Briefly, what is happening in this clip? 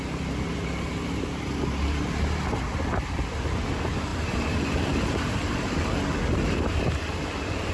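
Wind buffeting the microphone over the low, steady rumble of a moving road vehicle, with a few short knocks.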